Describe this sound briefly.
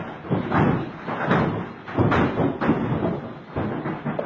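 Heavy hail coming down on hard surfaces: a dense, irregular run of thuds and knocks with no let-up.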